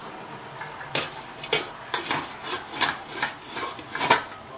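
A utensil scraping a stainless steel sauté pan of rice and vegetables: about eight short, irregular scrapes over a few seconds, over a faint steady sizzle.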